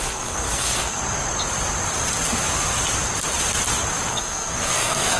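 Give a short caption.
A steady, high-pitched chorus of crickets, with occasional soft rustles and light knocks as plastic fence netting is handled.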